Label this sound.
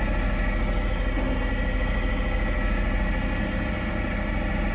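helicopter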